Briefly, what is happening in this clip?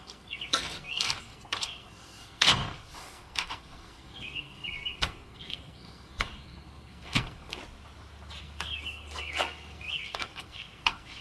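Irregular knocks and clicks as a heavy window sash is tilted and pushed into its opening.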